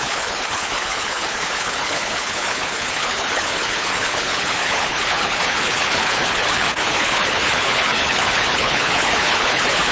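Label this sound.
white noise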